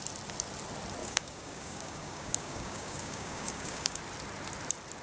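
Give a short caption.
Swedish torch (split-log fire) burning, crackling with sharp pops scattered over a steady hiss.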